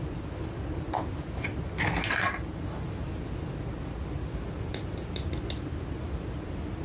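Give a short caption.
Small plastic toy pieces clicking and clattering as they are set down and handled.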